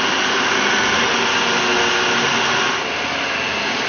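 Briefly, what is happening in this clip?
Electric grinder spinning a Rebel One F-line unitized abrasive wheel against welded stainless steel pipe: a steady motor whine with the hiss of the wheel rubbing off weld discolouration.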